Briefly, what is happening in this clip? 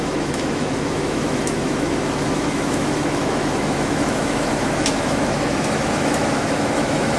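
Jeep Wrangler JK engine running at low revs as it crawls over rock, growing steadily louder as it approaches, with a few sharp clicks scattered through.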